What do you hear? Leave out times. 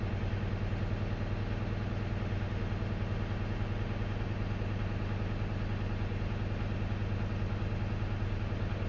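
Tractor-trailer diesel engine running steadily at a raised idle, held below 1200 RPM, while its air compressor builds brake air pressure toward governor cutout.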